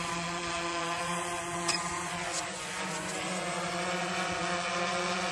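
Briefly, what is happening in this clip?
DJI Phantom 3 Professional quadcopter's four motors and propellers whining in flight, a steady buzz of several stacked tones.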